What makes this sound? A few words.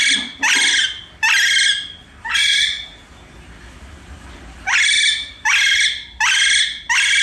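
parakeet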